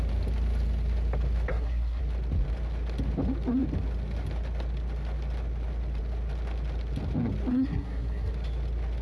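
Car engine idling in the rain, with rain on the body and windshield, and a short low sound of one or two notes repeating about every four seconds.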